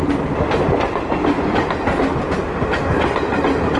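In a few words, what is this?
passenger train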